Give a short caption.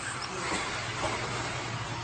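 Several 1/10-scale electric four-wheel-drive RC buggies racing on a dirt track: a continuous mix of electric motor whine rising and falling with throttle, plus drivetrain and tyre noise. A steady low hum runs underneath.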